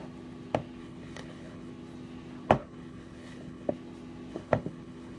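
Bread dough being worked by hand in a large flour-dusted mixing bowl: about six short, dull knocks at irregular intervals as the dough and bowl are pushed around, the loudest about two and a half seconds in, over a steady low hum.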